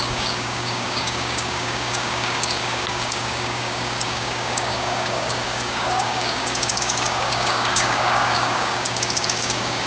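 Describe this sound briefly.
Hummingbirds at a feeder.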